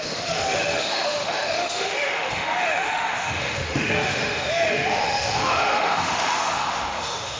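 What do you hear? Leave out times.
Basketball game sounds in a large gym: a basketball bouncing on the court amid shouting voices from players and spectators, all echoing in the hall.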